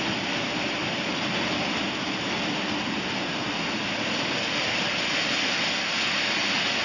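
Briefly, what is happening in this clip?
Pumpkin seed shelling and hulling machine line running: a loud, steady, even noise of the machinery with seeds streaming through it.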